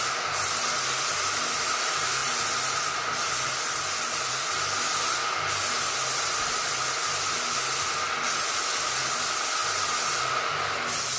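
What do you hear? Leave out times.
Paint spray gun hissing steadily as it sprays primer onto drywall.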